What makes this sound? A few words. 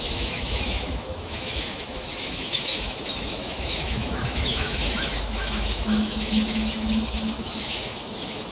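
chirping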